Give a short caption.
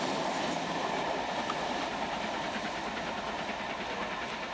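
Coaches of a steam-hauled passenger train, behind LMS locomotive 6233 Duchess of Sutherland, roll past close by, their wheels clacking over the rail joints in a steady rhythm.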